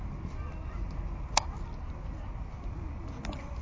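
Outdoor ambience at a football pitch: a steady low rumble with faint distant noise, broken by one sharp knock about one and a half seconds in.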